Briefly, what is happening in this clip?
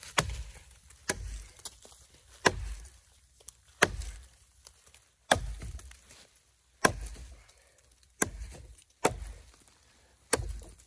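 Gränsfors Bruk mini hatchet chopping a notch into a fallen log.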